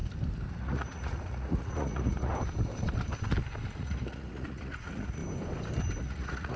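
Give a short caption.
Mountain bike riding down a rough dirt trail: a steady rumble of the tyres on the ground, with a constant rattle of short knocks and clatters from the bike over the bumps.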